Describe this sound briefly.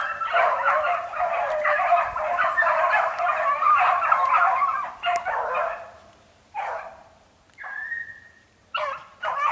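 A pack of beagles baying in chorus as they run a cottontail rabbit on its scent.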